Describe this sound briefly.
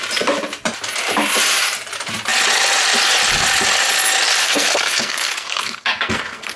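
Dillon 1100 progressive reloading press being cranked through 9mm rounds: fast, irregular metallic clinks and clatters of the press and brass cases.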